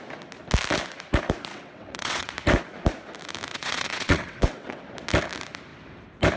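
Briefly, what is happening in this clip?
A 25-shot firework cake, the Jorge JW05 Pluton, firing its shots one after another. Each shot is a sharp launch bang and an airburst of stars.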